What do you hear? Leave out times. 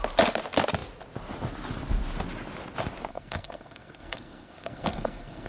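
Snow crunching and gear rustling and knocking as someone kneels in snow and handles a loaded sled.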